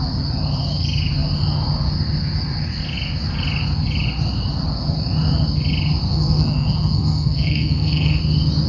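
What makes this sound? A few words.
insects and birds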